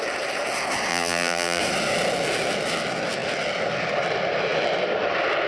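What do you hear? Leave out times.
Twin General Electric J79 turbojets of an F-4 Phantom on a low flyby: jet noise building as it approaches.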